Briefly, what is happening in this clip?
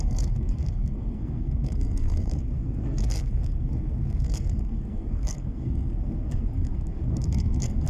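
Steady low rumble of a car driving on a snow-packed road, tyre and engine noise heard inside the cabin, with many small rattling clicks scattered throughout.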